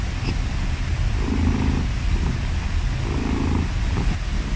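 Ginger-and-white domestic cat purring, faint and steady, swelling in waves about every two seconds.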